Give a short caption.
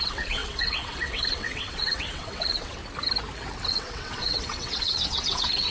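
Nature ambience of birds singing, with bursts of quick trills and falling calls at several points.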